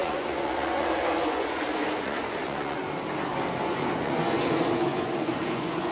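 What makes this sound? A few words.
race car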